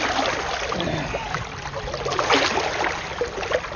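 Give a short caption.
River water splashing and sloshing as two men, chest-deep, work their arms into holes in the bank.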